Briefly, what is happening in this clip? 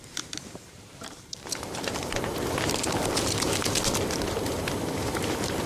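Fire burning in a camping brazier.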